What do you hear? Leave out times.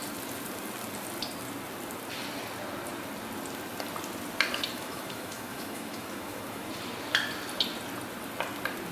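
Besan pakora batter frying in hot ghee in a karahi: a steady sizzle with scattered sharp pops and crackles.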